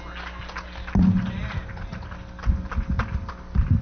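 A few dull thumps and knocks. A sharp one about a second in is the loudest, with quieter knocks near the end.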